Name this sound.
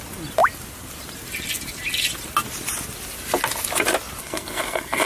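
frying pan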